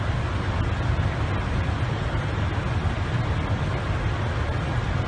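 Steady rushing noise inside an airliner's cockpit in climbing flight: airflow and engine noise, heaviest in the low end and unchanging throughout.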